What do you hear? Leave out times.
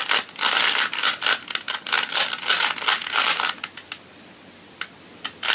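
Plastic 3x3 Rubik's Cube being turned by hand during a solve: rapid clicking and clacking of the layers rotating, in bursts separated by short pauses.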